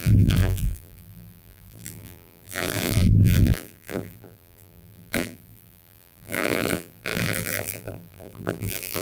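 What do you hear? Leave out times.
Marker pen drawing lines along the steel rule of a combination square on embossed sheet metal, in short strokes with gaps between them, with scrapes and knocks as the square is slid along the sheet.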